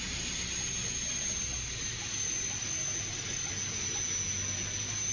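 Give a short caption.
Cabin noise of a Piper single-engine light aircraft in flight: the piston engine and propeller drone steadily, with a thin high whine that sinks slightly in pitch.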